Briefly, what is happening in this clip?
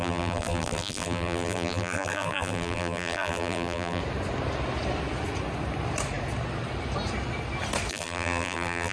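Boxing gloves punching handheld punch paddles: sharp smacks at irregular intervals, often in quick combinations of two or three, over a steady low rumble.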